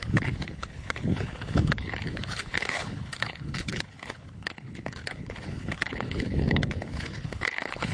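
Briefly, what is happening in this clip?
Ice skate blades scraping and gliding over natural lake ice in quick strides: a low rumble with many sharp crackling clicks.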